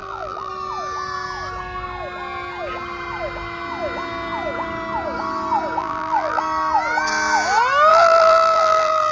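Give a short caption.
Several fire trucks' sirens sounding together as they pass: long wails falling slowly in pitch, overlapped by faster up-and-down yelping sirens.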